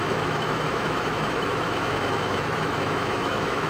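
Steady, faint hiss of room tone and recording noise with a low hum, unchanging throughout.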